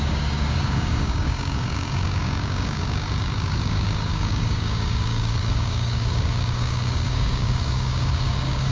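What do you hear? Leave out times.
Cummins 4BT 3.9-litre four-cylinder turbo-diesel running steadily under way, heard up close in the open engine bay.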